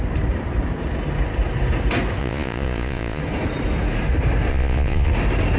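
JLG 10RS electric scissor lift running as the platform rises: a steady low rumble, with one brief sharp click about one and a half seconds in.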